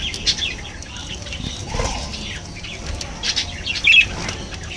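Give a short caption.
Budgerigars chirping in short, scattered high calls.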